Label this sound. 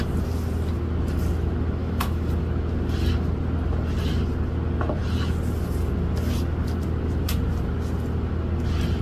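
knife cutting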